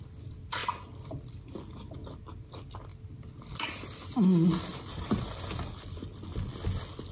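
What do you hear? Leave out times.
Close-up wet mouth sounds of someone eating a seafood boil: chewing, lip-smacking and sucking on food.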